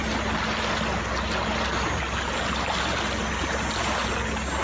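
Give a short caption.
A distant motorboat engine humming steadily, under a soft, even wash of wind and lapping water.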